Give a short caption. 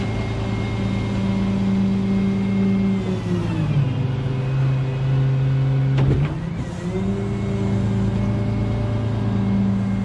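Rollback tow truck's engine idling steadily.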